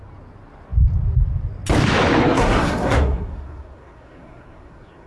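Pistol gunfire: a few low thuds about a second in, then a sudden loud shot near two seconds in whose blast lasts over a second before fading.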